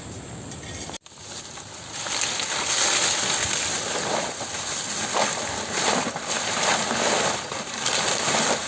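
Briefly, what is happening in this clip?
Fresh banana leaves rustling and crackling as they are handled and laid over a hole in the ground, with many sharp crackles.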